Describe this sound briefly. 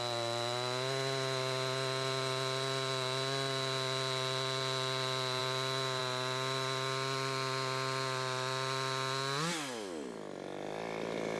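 Two-stroke Chinese-clone chainsaw running at full throttle while cutting through a log, its pitch steady apart from a couple of brief dips under load.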